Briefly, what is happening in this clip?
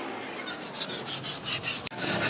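Steel knife blade, made from an old file, rubbed back and forth by hand on wet sandpaper.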